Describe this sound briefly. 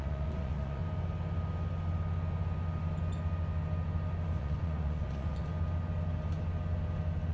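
Interior drone of a Wright Solar-bodied Scania single-deck bus cruising: the engine pulls steadily under load, mixed with road and tyre noise, and a faint steady whine sits above it.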